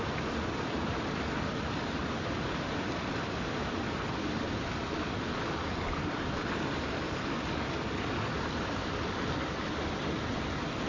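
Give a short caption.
Mountain creek water rushing steadily.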